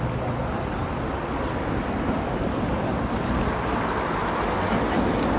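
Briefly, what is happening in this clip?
Wind buffeting the microphone over steady outdoor noise by an open canal, with no clear single source standing out.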